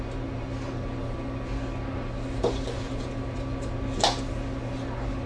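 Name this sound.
dogs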